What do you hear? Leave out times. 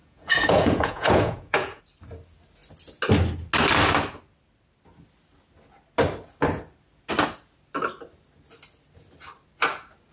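Screwdriver prying at the plastic top panel of a Panasonic top-loading washing machine: irregular knocks, clicks and thunks of hard plastic in bursts as the panel is worked against the hooks that hold it.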